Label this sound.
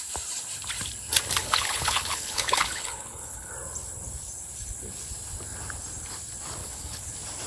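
outdoor ambience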